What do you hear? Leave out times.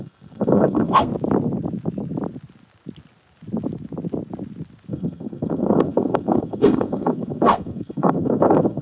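A plastic bag of live tilapia being handled and rustled, with fish flapping inside it and a few sharp slaps.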